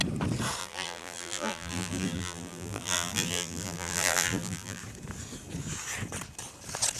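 Ice skate blades scraping and knocking on clear river ice as a skater shuffles and pushes off. The scrapes come in irregular bursts, strongest a few seconds in, with low thuds between them.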